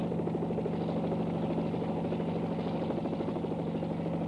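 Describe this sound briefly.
Steady, even engine drone of the aircraft flying the aerial shots, heard from inside, with a strong low hum and no change in pitch.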